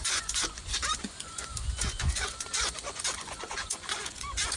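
Birds chirping with short curved calls, over scattered clicks and knocks of fishing line and gear being handled in a boat.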